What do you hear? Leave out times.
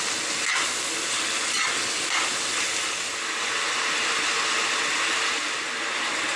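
Shredded cabbage, carrot and onion frying in a pan with a steady sizzle as the cabbage gives off its juice, and food being stirred.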